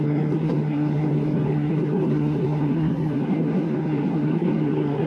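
Cabin noise of a Boeing 737-800 taxiing after landing: the steady hum of its CFM56 jet engines at taxi idle heard through the cabin, with a steady low tone under it.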